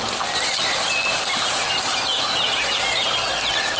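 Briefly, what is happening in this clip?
Two-week-old piglets squeaking and squealing in short, high bursts as they jostle to suckle at a sow lying in straw, over the rustle of the straw, with a few sharp clicks later on.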